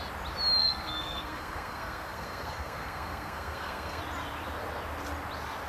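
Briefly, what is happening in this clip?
Male Anna's hummingbird singing from a perch.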